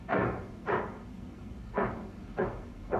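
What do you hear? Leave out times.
Billiard balls knocking against each other as they roll through the pool table's ball-return channel after being pocketed.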